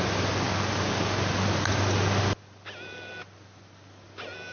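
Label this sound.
golf putter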